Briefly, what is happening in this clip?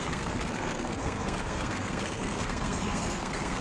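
Express train running at speed, heard from the side of a coach: a steady, loud rush of wind and rumble of wheels on rail.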